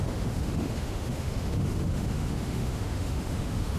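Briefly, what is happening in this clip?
Steady rain.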